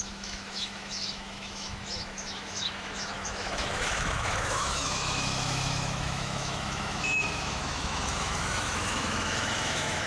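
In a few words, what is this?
motorcycle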